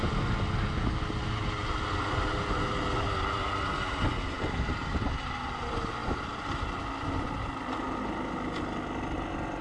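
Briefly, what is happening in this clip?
Beta RR50 Track's 50cc two-stroke engine running under way, its rev limiter derestricted by a cut wire, with wind rushing over the microphone.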